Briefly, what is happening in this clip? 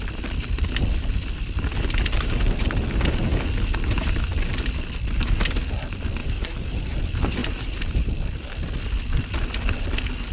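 Santa Cruz Nomad full-suspension mountain bike ridden fast downhill on a dirt trail: tyres rolling over dirt and roots under a constant low rumble, with frequent sharp knocks and rattles from the bike.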